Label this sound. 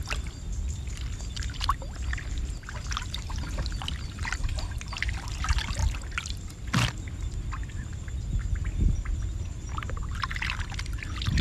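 water splashing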